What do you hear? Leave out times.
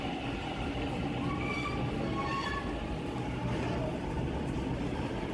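Seoul Subway Line 7 train pulling into an underground station, heard through platform screen doors: a steady rumble of the cars and wheels.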